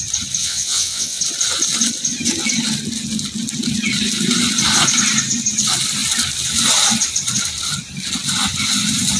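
Outdoor ambience with a steady high-pitched insect drone, pulsing rapidly, over a low background hum, with a few short scuffling sounds around the middle.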